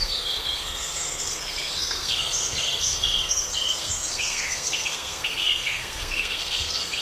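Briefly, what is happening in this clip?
Many songbirds singing at once, a dense chorus of overlapping chirps, trills and whistles.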